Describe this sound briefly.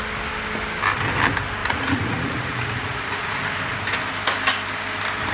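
Light metallic clinks and taps of small nuts and hand tools as nuts are fitted at the rear axle of a Honda CT110, a few short strokes scattered through, over a steady workshop hum.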